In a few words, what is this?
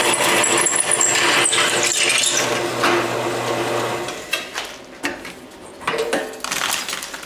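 drill press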